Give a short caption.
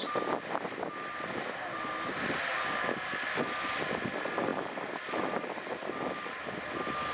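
Shantui DH17U-B2 bulldozer's diesel engine running under work, with irregular knocks and clanks.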